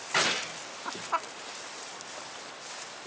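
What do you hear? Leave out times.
Chickens clucking softly as they feed, with frequent sharp taps of beaks pecking food off a feeding tray.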